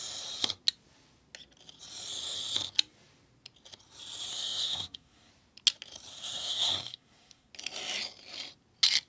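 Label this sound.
craft knife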